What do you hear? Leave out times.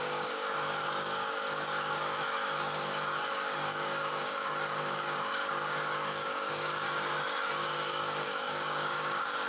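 Milk being steamed with the steam wand of a WPM Welhome Pro KD-270S espresso machine: a steady hiss that grows a little louder.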